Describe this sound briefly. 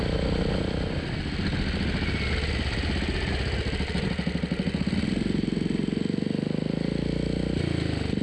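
Royal Enfield Classic 500's single-cylinder engine, fitted with a 535cc big-bore kit and an aftermarket exhaust, running at low road speed, its pitch rising and falling several times.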